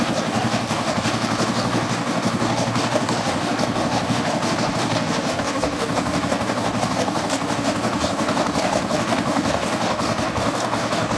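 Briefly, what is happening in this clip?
14 hp stationary diesel engine running steadily under load, driving a chaff cutter whose flywheel blades chop green fodder; a fast, even mechanical clatter.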